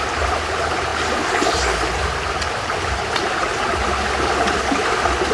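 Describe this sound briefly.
Stream water running steadily.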